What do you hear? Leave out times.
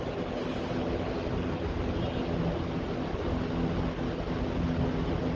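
Steady hissing background noise with a faint low hum underneath, unchanging throughout.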